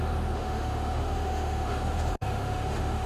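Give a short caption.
Triumph Explorer XCa's inline three-cylinder engine running at low, varying throttle as the adventure bike is ridden slowly along a rough dirt forest track.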